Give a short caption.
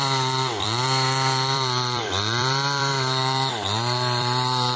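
Stihl chainsaw ripping lengthwise through an old coconut-palm trunk, running hard under load.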